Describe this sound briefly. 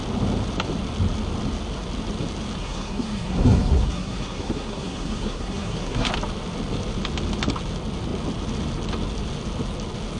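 Rain on a moving car and the low rumble and hiss of tyres on wet pavement, heard from inside the cabin.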